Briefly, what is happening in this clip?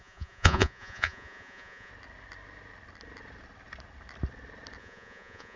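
Enduro motorcycle engine running at low speed on a snowy track, with a few sharp knocks from the bike and camera being jolted.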